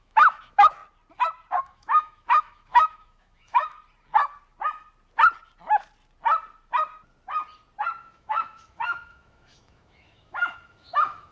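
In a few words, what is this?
dog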